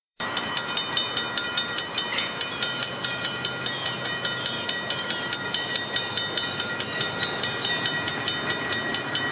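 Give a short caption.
Railroad crossing bell ringing in rapid, even strokes while the warning lights flash.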